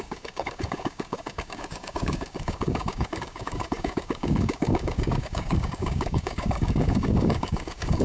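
Small waves lapping and slapping against a boat's hull: a quick, irregular patter of low slaps that grows busier about halfway through.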